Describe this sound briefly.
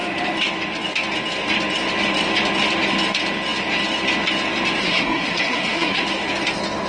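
Old stationary diesel engine running steadily while driving a flour mill through flat belts: a continuous dense mechanical clatter of engine, belts and pulleys, with a steady whine underneath.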